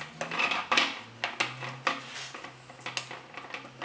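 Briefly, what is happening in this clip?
Thin slotted wooden pieces of a flat-pack pendant lamp clacking, knocking and scraping against one another as they are handled and pushed together, in many irregular clicks with short rattling runs.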